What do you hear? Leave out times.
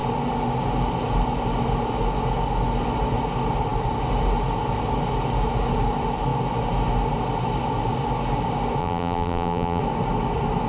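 Steady cockpit noise of a T-45 Goshawk in low-level flight: its single Rolls-Royce Adour turbofan running at a constant setting with a steady mid-pitched hum over an even rush of noise.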